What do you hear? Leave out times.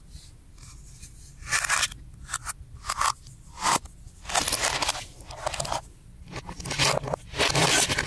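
Glass marbles clattering and clinking down the bars of a toy xylophone into a plastic tub.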